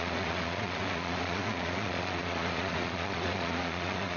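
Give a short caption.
Steady background hiss with a low, even hum and no other events: constant room or microphone noise.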